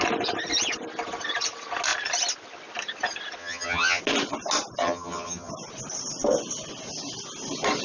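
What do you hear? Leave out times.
Irregular metal clicks, clinks and scrapes of hand tools and loose parts on the rusty cast-iron head of an old bench drill press as it is taken apart, with a few sharper knocks.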